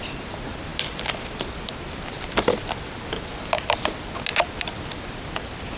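Handling noise: irregular light clicks and taps, a few close together about two and a half seconds in and the loudest just under four and a half seconds in.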